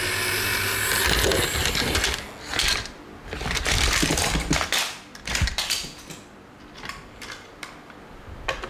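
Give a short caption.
Plastic toy vehicles rattling as they roll along a wooden board.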